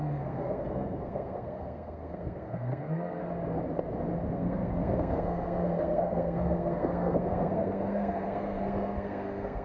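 Chevrolet Niva engine revving under load as the SUV drives through shallow water and broken ice, with steady splashing and sloshing. The engine note dips, then climbs about three seconds in and holds steady.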